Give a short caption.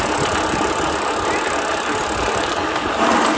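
Steady rushing noise of riding a bicycle, with wind on the microphone and the tyres rolling on the path.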